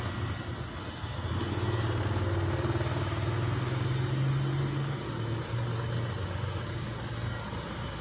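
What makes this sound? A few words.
engine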